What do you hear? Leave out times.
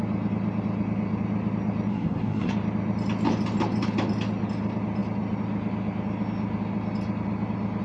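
Flatbed tow truck's engine running steadily.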